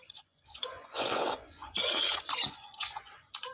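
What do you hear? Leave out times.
Person slurping noodles from a hot noodle soup: a string of short slurps.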